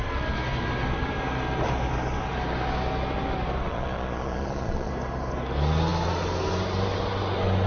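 Kubota crawler combine harvester's diesel engine running steadily as the machine tracks through a muddy rice paddy. About five and a half seconds in, the engine note steps up and gets a little louder, with a faint whine above it.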